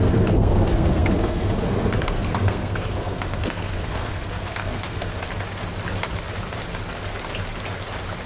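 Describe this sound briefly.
Rolls of thunder.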